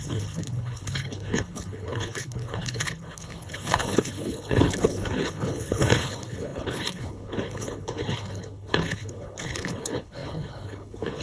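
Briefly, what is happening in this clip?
Crumbly white boiled brick being crushed by a gloved hand: a dense, irregular run of dry crunching and crackling as chunks break and crumble into powder, with louder bursts of crunching now and then.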